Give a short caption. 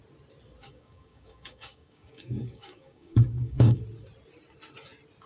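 Handling noises on a wooden tabletop: a few light clicks and taps.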